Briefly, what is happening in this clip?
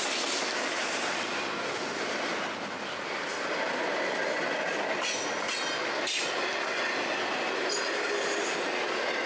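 Double-stack container train's well cars rolling past, a steady noise of steel wheels on rail with clacks and short high wheel squeals now and then.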